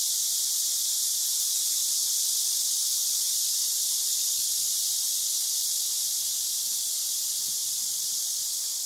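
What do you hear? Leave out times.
A chorus of cicadas buzzing, high and steady.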